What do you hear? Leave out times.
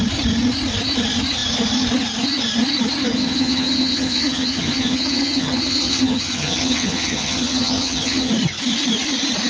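Concrete needle vibrator running: a steady motor hum with a high whine above it, the pitch dipping briefly again and again as the poker is worked into the wet concrete of a fresh slab.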